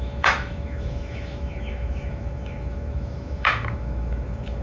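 Two sharp clicks of makruk (Thai chess) pieces being set down on the board, about three seconds apart, with faint bird chirps in the background.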